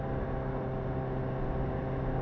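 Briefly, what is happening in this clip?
Sport motorcycle with a new exhaust running at road speed, with wind rush on the microphone. The engine note holds steady.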